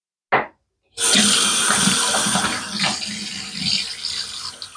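A short knock about half a second in, then a tap running into a bathroom sink with some splashing, as when a safety razor is rinsed between shaving passes.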